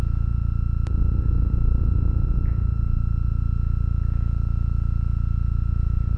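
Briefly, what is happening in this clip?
Hypnotic sound-art drone.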